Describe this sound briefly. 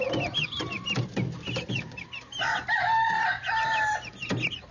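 Young gamefowl chickens, black and Sweater–Roundhead crosses, clucking and peeping in a wooden coop. The sound is a run of quick high chirps with some longer drawn-out calls.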